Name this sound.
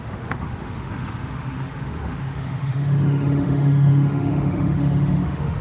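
traffic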